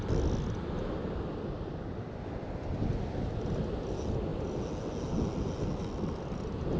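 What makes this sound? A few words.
wind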